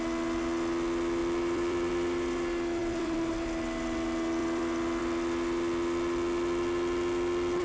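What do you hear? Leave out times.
2021 Kawasaki ZX-6R's inline-four engine on its stock exhaust, cruising at steady revs under wind noise.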